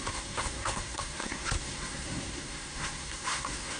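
A quiet room with a quick run of faint, light clicks and taps in the first two seconds, then only faint room noise: handling noise from the recording being made.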